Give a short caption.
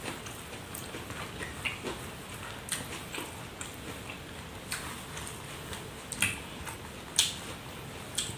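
A man eating rice by hand off a banana leaf: chewing, with irregular short clicks and smacks from his mouth and his fingers working the rice on the leaf.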